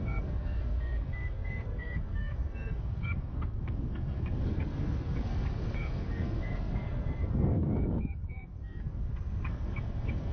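Paragliding variometer (XC Tracer Maxx) beeping in quick short tones that shift up and down in pitch: the climb tone, a sign that the glider is rising in lift. Wind rushes on the microphone underneath, with a louder gust a little after seven seconds in.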